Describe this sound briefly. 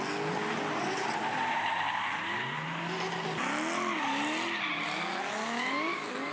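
Several drift cars on track, their engines revving up and down over and over, with the pitches overlapping, while their tyres squeal and skid.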